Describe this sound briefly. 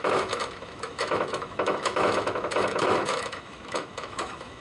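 Orange Ideal 73B plastic twist-on wire nut being screwed by hand onto a bundle of stripped copper wires, making an irregular run of small clicks and scrapes.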